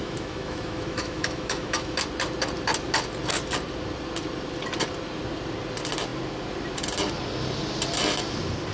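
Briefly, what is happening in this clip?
Stick (arc) welding on a steel exhaust pipe.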